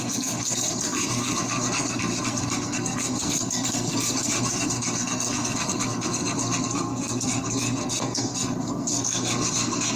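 A utensil stirring and scraping butter and flour around a pan as a roux is cooked, with a few light ticks against the pan over a steady low background hum.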